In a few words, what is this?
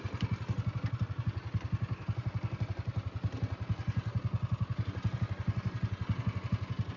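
go-kart engine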